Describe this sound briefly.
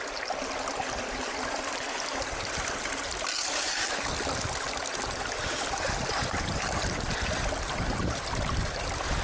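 Water running steadily down a gold-panning sluice box and over its riffles, carrying fine gravel.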